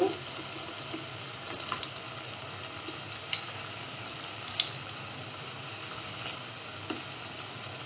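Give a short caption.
Split chickpea fritters shallow-frying in hot oil in a pan: a steady sizzle with scattered sharp pops and crackles.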